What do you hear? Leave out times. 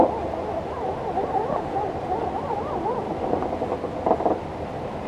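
Electric drive motors and geared drivetrains of scale RC rock crawlers whining, the pitch wavering up and down with the throttle as they climb.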